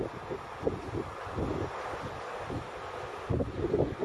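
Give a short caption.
Freight train of tank wagons hauled by an SNCF BB 26000-class electric locomotive passing close by: the noise builds as it approaches.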